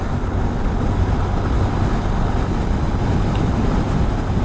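Steady rush of wind on the microphone and engine and road noise from a Honda Hornet 160R motorcycle cruising at highway speed.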